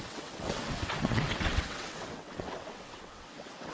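Someone pushing through dense reeds on foot: irregular rustling of stems and leaves with footsteps, and low wind buffeting on the microphone for a moment about a second in.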